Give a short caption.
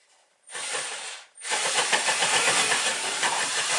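Cordless drill with an 8 mm bit boring the mast-foot hole in a wooden model boat hull.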